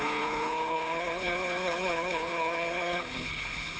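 Honda 125cc two-stroke shifter kart engine held at high revs, heard onboard, its note wavering slightly; about three seconds in the note drops away and the sound gets quieter.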